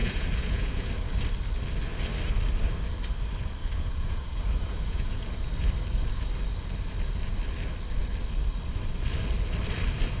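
Steady wind rumble on the microphone, with road noise from a tandem bicycle rolling at speed.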